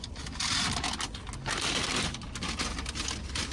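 Close handling noises of food and a red paper fries carton: crinkling and clicking, with two louder rustling bursts about a half and one and a half seconds in, over a low steady hum.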